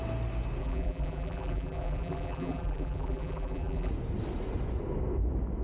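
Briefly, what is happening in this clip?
Hong Kong double-decker electric tram running along street track, heard from on board: a steady low rumble of wheels on the rails.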